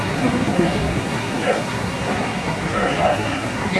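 Steady hum and hiss of running machinery, with faint voices in the background.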